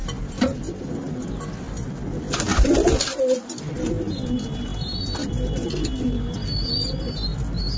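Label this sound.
pigeon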